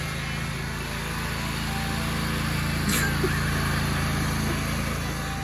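Riding lawn mower engine running steadily as it drives around, getting a little louder in the middle as it comes close. A brief click about three seconds in.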